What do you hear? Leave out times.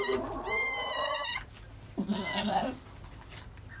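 Newborn Nigerian Dwarf goat kids bleating.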